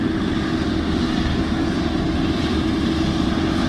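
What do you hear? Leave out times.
Kubota DR6130SX six-row combine harvester cutting rice: its diesel engine and threshing machinery run as a steady drone with a steady hum, growing gradually louder as it approaches.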